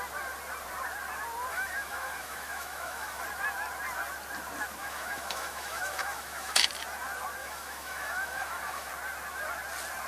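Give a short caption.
A large flock of geese honking: many overlapping calls in a steady chorus.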